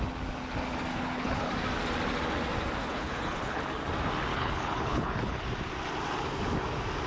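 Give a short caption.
Wind buffeting the microphone in a continuous low rumble, over the steady wash of surf.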